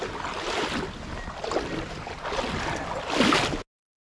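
Water sloshing in surges about once a second, then the sound cuts off to total silence about three and a half seconds in.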